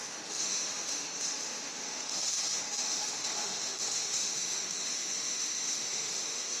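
Steady mechanical running noise of workshop machinery, with a strong hiss that swells a little about two and a half seconds in.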